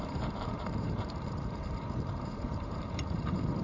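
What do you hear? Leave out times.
Low rumble of wind buffeting a handlebar-mounted GoPro Hero 2 and the bicycle's tyres rolling on asphalt while riding.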